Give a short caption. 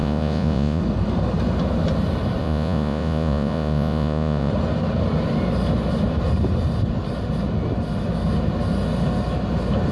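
JCB 3DX backhoe loader's diesel engine running steadily under load, a continuous low rumble.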